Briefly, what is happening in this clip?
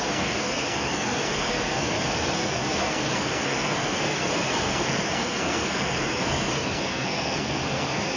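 Heavy rain falling, a steady even hiss.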